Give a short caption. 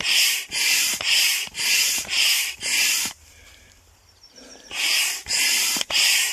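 Hand air pump inflating a large vinyl inflatable duck float.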